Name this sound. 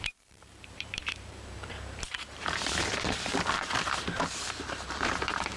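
plastic bag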